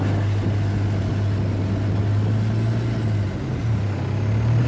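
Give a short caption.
Long-tail boat's engine running steadily under way, with water rushing past the hull.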